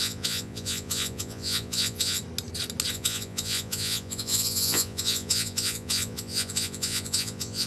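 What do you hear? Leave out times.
A carrot being rasped with a kitchen tool in quick, repeated scraping strokes, with a few short pauses, sped up to double speed.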